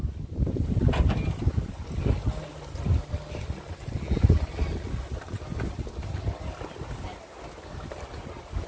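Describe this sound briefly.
A large herd of wildebeest running and plunging into a river: hooves thudding, water splashing and animal calls, over steady herd noise, with wind gusting on the microphone.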